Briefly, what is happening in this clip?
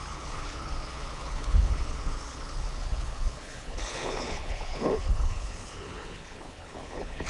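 Inside a Volvo 730 semi truck's cab, the diesel engine runs with a low, steady drone as the truck rolls slowly.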